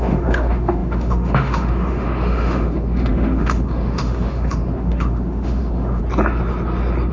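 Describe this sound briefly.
Close-up chewing and biting of KFC fried chicken tenders and fries, with many small irregular crunches and mouth clicks.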